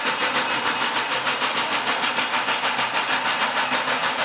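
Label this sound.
steam locomotive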